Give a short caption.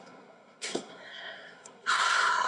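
Light clicks and rustling from handling a clear plastic cover and a pink satin mule.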